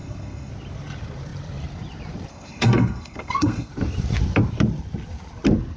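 Knocks and clatter from a truck's empty cargo box and its rear door: a low rumble at first, then a run of thumps from about halfway, ending with one sharp loud bang.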